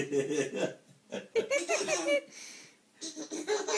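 A baby laughing in three bursts of giggles, with a short breathy pause about two-thirds of the way through. The baby is ticklish from a cat licking its toes.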